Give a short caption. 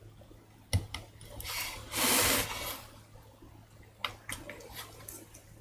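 Carving knife cutting into a woodblock, with small sharp clicks from the blade.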